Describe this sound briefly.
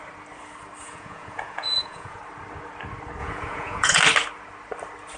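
Several sharp clicks and knocks.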